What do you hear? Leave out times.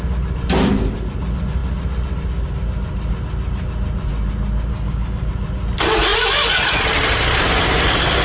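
An engine idling steadily.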